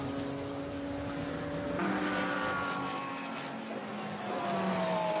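GT3 race car engines running at speed on track. The sound changes abruptly to a different engine note about one and a half seconds in, and the engine pitch falls slowly near the end.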